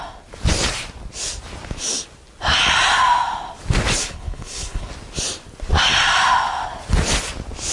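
A woman doing the breath of joy yoga breathing: three or four quick sniffs in through the nose, then a long, forceful, breathy exhale as she swings her arms down and bends her knees. The cycle repeats roughly every three seconds, with about three exhales heard.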